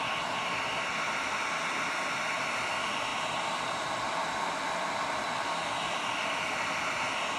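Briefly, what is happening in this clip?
Handheld heat gun blowing a steady hiss of hot air onto a RAM stick's metal heat spreader, warming the double-sided thermal tape underneath until it lets go.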